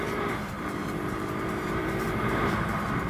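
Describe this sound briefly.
Rusi Gamma 200 motorcycle engine pulling under acceleration, its pitch climbing steadily.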